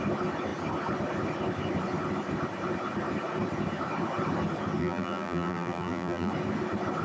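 Steady, faint background hiss of room tone with a low hum and no distinct events.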